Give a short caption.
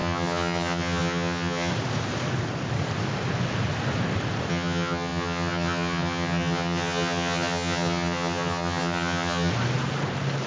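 Wind buffeting the microphone over breaking waves and surf, with the steady low drone of boat outboard engines running through the chop.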